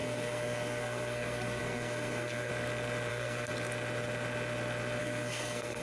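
Steady low electrical hum of running reef-aquarium equipment, easing off about five and a half seconds in, with a few faint ticks.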